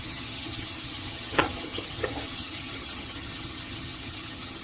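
Frozen broccoli florets and melting butter sizzling steadily on a hot Blackstone flat-top griddle, with a light click about one and a half seconds in.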